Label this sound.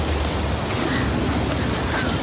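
trading cards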